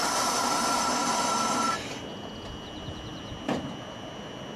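Chikuho Electric Railway 2000-series tram car 2003 standing with its equipment running: a loud hiss with a few steady whistling tones in it, which cuts off abruptly about two seconds in, then a quieter steady hum and a single sharp clunk near the end.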